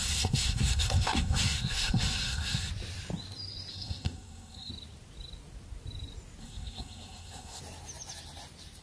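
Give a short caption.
Paper towel rubbed and scrubbed over a canvas on an easel, in two stretches with a short pause between, with a few sharp knocks along the way.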